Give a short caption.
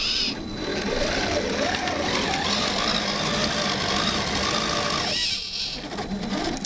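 Electric drive motors and geartrains of 1/10-scale RC Land Rover Defender 90 crawler trucks whining under load on dirt, the pitch rising and falling with the throttle.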